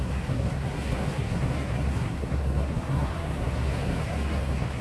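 Wind rumbling on the microphone over a steady wash of small sea waves on a rocky shore.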